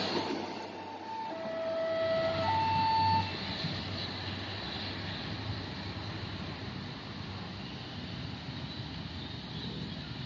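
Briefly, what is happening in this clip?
Diesel multiple-unit commuter train passing close by.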